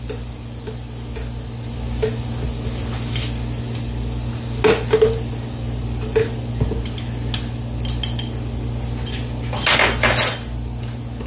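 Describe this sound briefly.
Metal spoon clinking and scraping against cookware as minced garlic is spooned into a stainless steel skillet.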